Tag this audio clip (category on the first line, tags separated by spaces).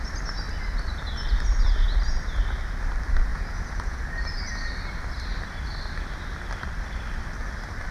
Soundscapes > Nature
phenological-recording natural-soundscape data-to-sound sound-installation artistic-intervention Dendrophone soundscape alice-holt-forest nature weather-data raspberry-pi field-recording modified-soundscape